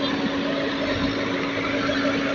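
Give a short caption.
Case backhoe loader's diesel engine running steadily under load while the backhoe digs rock and mud.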